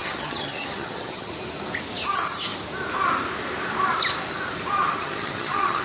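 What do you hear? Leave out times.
Birds calling.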